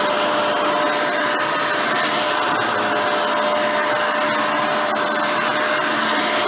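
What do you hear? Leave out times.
Hoover Elite 350 upright vacuum, with a 5-amp motor and a seven-blade fan, running steadily on carpet: a constant motor-and-fan whine.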